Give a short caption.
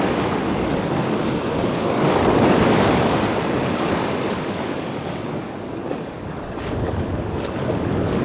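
Ocean surf washing onto a beach.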